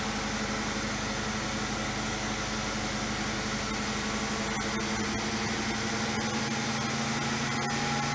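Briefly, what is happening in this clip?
Holden HG Brougham's stock 308 V8 revved hard during a burnout, the rear tyres spinning on concrete with a dense screech of rubber.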